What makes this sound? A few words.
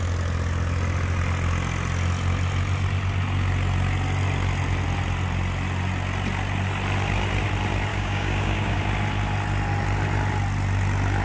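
tractor engine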